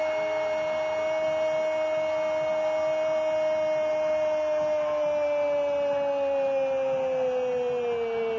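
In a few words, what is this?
commentator voice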